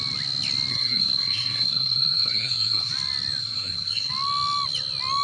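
Young macaques crying: a string of short, arched, pitched calls, several overlapping, with two longer, louder calls near the end. A steady high-pitched tone runs underneath.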